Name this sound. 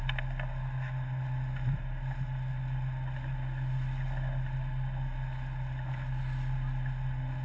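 boat engine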